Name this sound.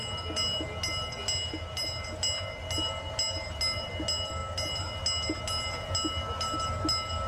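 bell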